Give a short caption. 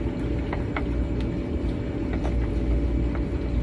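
Stir stick stirring thick acrylic paint in a plastic cup, giving faint irregular clicks against the cup.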